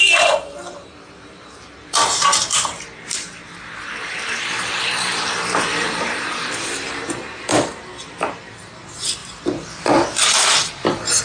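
Stainless steel bowl tipped onto a wooden chopping block, clattering with a brief metallic ring as black pomfret slide out. It is followed by scattered knocks of fish and metal on the wood, a stretch of soft hiss in the middle, and a burst of sharp knocks near the end.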